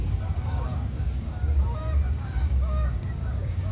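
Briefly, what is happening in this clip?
Geese honking over and over, over a steady low rumble.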